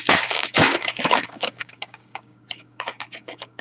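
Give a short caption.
Hockey card packs being torn open with their wrappers crinkling.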